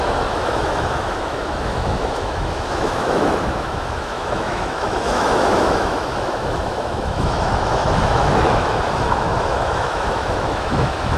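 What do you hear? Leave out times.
Waves breaking on the shore, mixed with wind noise on the microphone. The surf swells and eases a few times.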